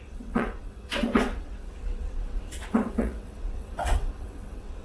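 Kitchen clatter from cooking at a stove: about six knocks and clinks of pans, utensils and cupboards, several coming in quick pairs.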